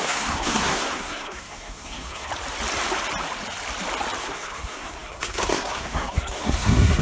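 Small waves lapping on a sandy shore, a steady wash, with wind buffeting the microphone near the end.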